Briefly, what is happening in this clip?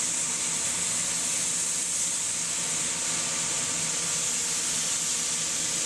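Scania P94G 310 street-sweeper truck running as it sweeps: a diesel engine with a steady high hiss from its sweeping gear and spinning side brush.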